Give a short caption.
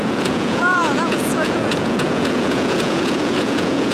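Steady wind rushing over the camera microphone during a tandem parachute descent under canopy.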